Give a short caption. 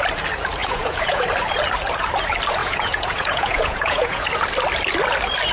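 A colony of many white-eyes (pleci) chattering together in a dense, continuous stream of quick, overlapping chirps and harsh 'ngrik' calls.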